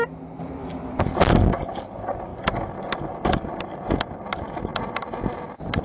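Car running and turning, heard inside the cabin: a steady low engine and road hum with a string of sharp clicks, about two or three a second, and a heavier thump about one and a half seconds in.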